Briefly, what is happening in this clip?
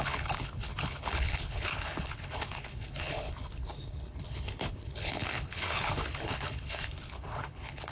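Blocks of white chalk being crushed and crumbled by hand into a plastic bowl of glitter water: irregular dry crunches and sharp cracks over a soft gritty crumbling.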